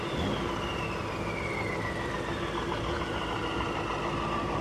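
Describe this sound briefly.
Twin-turbo V8 of a tuned 720 hp BMW M5 F10 with Akrapovic exhaust, revved while standing.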